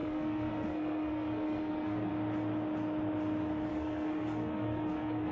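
Belarus MTZ-80 tractor's diesel engine running steadily at constant revs close by: an even drone with a constant-pitch hum over it.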